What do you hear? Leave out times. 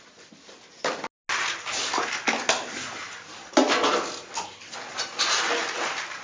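Hands working shiny gold foil cracker wrappers and paper confetti in a bowl: irregular crinkling, rustling and light clatter.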